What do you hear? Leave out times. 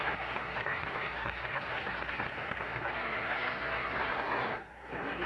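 Arena crowd applauding steadily.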